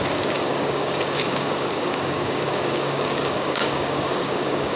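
Small plastic accessory bag and packaging being handled, with light crinkles and scattered clicks, one sharper click about four seconds in, over a steady fan hum.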